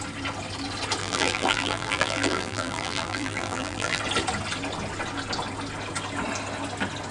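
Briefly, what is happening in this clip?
Chilled return water pouring and splashing out of a candy-cane outlet pipe into a reef tank's sump, a steady rush over a low, constant hum.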